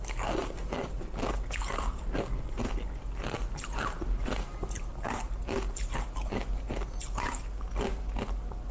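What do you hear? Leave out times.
Close-up crunching and chewing of matcha-coated ice: a dense, continuous run of crisp bites and crunches as the ice is broken between the teeth, with a low steady hum underneath.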